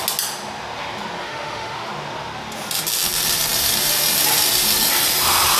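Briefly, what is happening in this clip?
Exhaust-shop fabrication noise.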